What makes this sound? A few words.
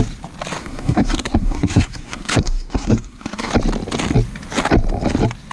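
footsteps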